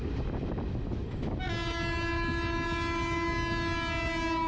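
Locomotive horn of an oncoming train blowing one long blast, starting about one and a half seconds in, its pitch dropping near the end as it passes. Under it runs the steady rumble of the moving passenger train.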